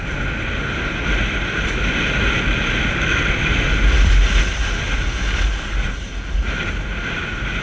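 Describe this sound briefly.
Snowboard sliding down packed snow with a steady rushing scrape, and wind buffeting the camera microphone in several louder low gusts.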